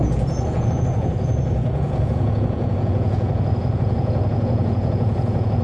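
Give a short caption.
Caterpillar C9 ACERT diesel engine of a 2004 Neoplan AN459 articulated bus, heard from on board.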